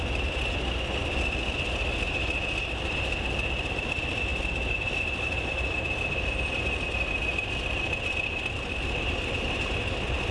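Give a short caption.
A pair of Class 20 diesel locomotives passing slowly, their English Electric 8SVT engines running with a steady high turbocharger whistle over a low rumble.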